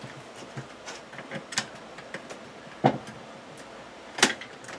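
Light clicks and knocks of a plastic LED under-cabinet light fixture being handled and pushed up onto its mounting tabs under a wooden cabinet. Two louder knocks come about three seconds in and again a second and a half later.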